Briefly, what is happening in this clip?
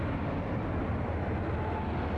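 Car driving along a town street, heard from inside the car.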